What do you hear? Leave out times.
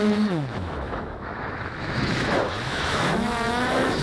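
Quadcopter drone motors humming steadily.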